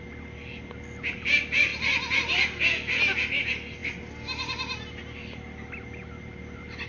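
Turkey calling: a loud, rhythmic run of notes at about four a second lasting over two seconds, then a shorter run about a second later.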